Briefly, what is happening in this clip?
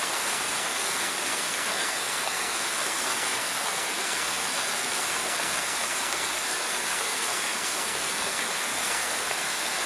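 A river flowing steadily, an even rush of water with no change in level.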